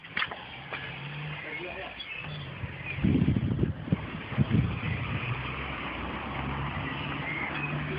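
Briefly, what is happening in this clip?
A car engine running steadily.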